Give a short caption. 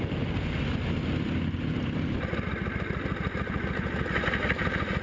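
Motorcycle engine running at road speed through a road tunnel, its note rising and easing, with a steady rumble of wind and road noise underneath.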